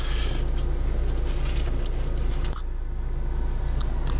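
Steady low hum of an idling car heard inside the cabin, with close rustling and handling noises that stop after a click about two and a half seconds in.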